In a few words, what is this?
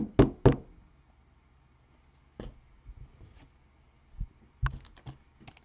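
card handling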